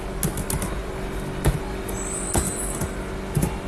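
Computer keyboard keystrokes: a handful of separate, irregularly spaced key clicks, the loudest about two and a half seconds in.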